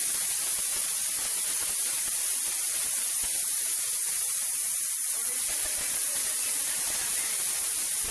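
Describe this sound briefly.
Hot oil with cumin seeds and green chilli sizzling in a nonstick pan.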